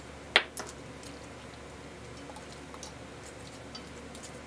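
A fork clinking and scraping against a cast-iron skillet as cooked meat is picked apart: one sharp clink about half a second in, then faint scattered ticks over a steady low hum.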